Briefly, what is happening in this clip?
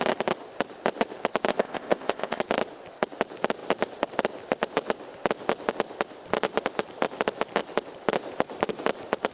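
Aerial fireworks display in a rapid, unbroken barrage.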